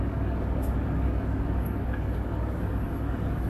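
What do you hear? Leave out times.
Airbus A320 cabin noise: a steady low rumble of the engines and airframe heard from inside the passenger cabin.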